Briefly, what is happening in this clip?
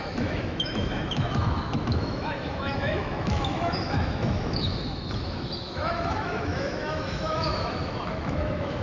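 Basketball game on a hardwood gym floor: the ball bouncing, with many short, high-pitched squeaks of sneakers on the court and players and spectators calling out, all echoing in a large hall.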